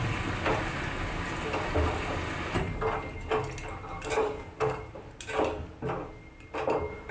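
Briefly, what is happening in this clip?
LG front-loading washing machine on a cold sportswear cycle, its drum turning and tumbling a load of bags.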